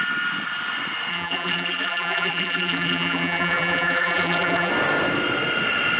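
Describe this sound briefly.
Avro Vulcan B.2's Bristol Siddeley Olympus turbojet engines running steadily on the ground during an engine run: a steady whine of several held tones over a rumbling roar.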